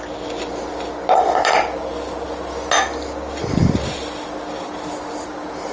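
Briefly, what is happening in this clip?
Glass jars, a jug and a pot being handled while jars are filled with hot marmalade: scattered clinks and knocks of glass and metal, with a few duller thumps.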